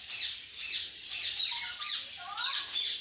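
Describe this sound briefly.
Aviary of ringneck parakeets chirping constantly with short high calls.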